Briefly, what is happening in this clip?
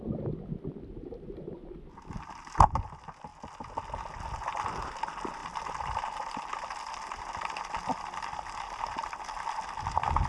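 Underwater water noise heard through a diving camera's housing: low gurgling rumbles and bumps of water movement.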